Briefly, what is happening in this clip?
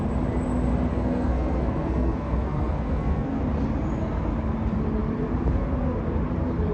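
Steady road traffic noise on a busy city street.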